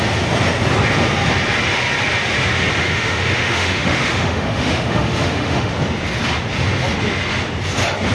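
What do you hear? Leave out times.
Container freight train's wagons rolling past at close range: a steady rumble of steel wheels on the rails, with clicks as the wheels cross rail joints.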